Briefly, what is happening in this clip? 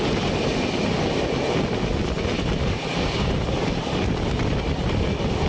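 Passenger express train running at speed, heard from the open doorway of a coach: a loud, steady rumble and rattle of the wheels on the rails.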